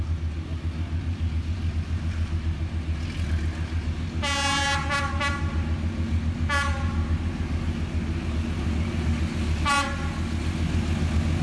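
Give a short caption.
Czech-built D12E diesel locomotive's engine running as it hauls a passenger train slowly past.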